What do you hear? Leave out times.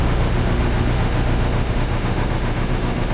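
Steady low hum with an even hiss and no speech: room tone.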